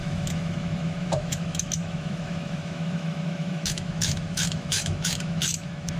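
Plastic Jabsco check valve being worked by hand onto a bilge pump outlet hose, giving sharp clicks and creaks. They are scattered at first, then come in a quick run of about seven near the end, over a steady low hum.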